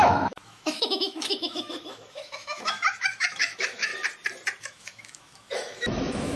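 A person laughing hard in a long run of quick, rhythmic bursts. A brief loud call with falling pitch comes at the very start, and a steady rushing noise begins near the end.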